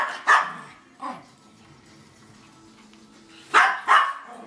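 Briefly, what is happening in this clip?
Yorkshire terrier barking during play.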